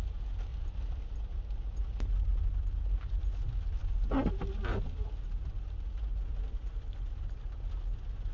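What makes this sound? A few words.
car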